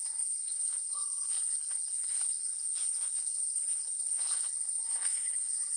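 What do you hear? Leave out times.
Tropical forest ambience.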